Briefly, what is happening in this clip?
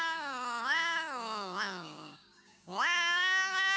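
Brown tabby cat yowling: one long, wavering yowl whose pitch bends up and down, a short pause.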